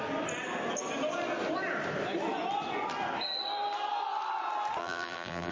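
Basketball dribbled on a hardwood gym floor with sneakers squeaking, over voices in the gym.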